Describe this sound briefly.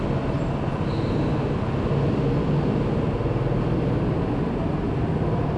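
Onboard sound of an electric go-kart: a steady motor whine over dense chassis and tyre rumble.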